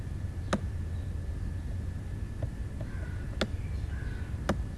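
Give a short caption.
Steady low hum of background noise with a faint high whine, broken by sharp computer-mouse clicks: about four clear ones.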